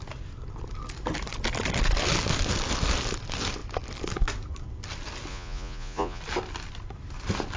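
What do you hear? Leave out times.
Plastic wrapping crinkling and rustling as a cylinder head in a clear plastic bag is handled and unpacked.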